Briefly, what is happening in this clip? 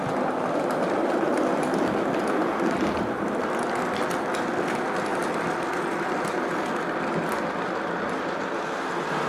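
OO-gauge model diesel locomotive and empty timber wagons running along the layout's track: a steady rumble of wheels and motor, with faint irregular clicks as the wheels pass over the track.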